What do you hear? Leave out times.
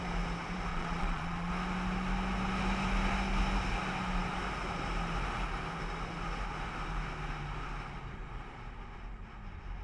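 A vehicle's engine running while driving, with road and wind noise.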